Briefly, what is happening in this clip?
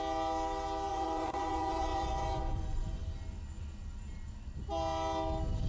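Freight locomotive's multi-note air horn sounding three blasts: a long one, a short one.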